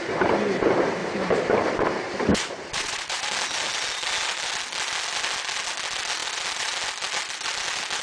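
Ground fountain firework spraying sparks with crackling. A sharp pop about two seconds in, then a dense, continuous crackle for the rest.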